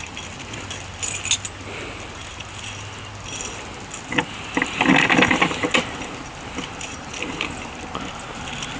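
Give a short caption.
Steel chain jangling and clinking in scattered bursts as it is handled and wrapped around a wooden post to anchor a raccoon trap.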